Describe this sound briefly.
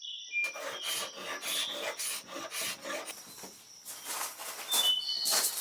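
Hand paint scraper pulled in short, repeated strokes over painted wood, scraping off old green paint. Birds chirp faintly in the background.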